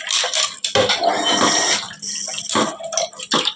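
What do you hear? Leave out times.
Tap water running and splashing into a stainless steel kitchen sink as dishes are washed by hand, with a plastic container and a metal pan rinsed and scrubbed under the stream. Short knocks of utensils and dishes against the pan come now and then through the splashing.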